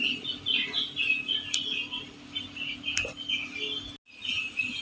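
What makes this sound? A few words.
chicks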